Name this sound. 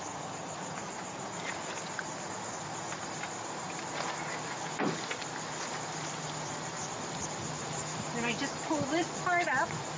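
insects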